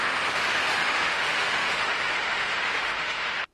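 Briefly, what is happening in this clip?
Studio audience applauding steadily.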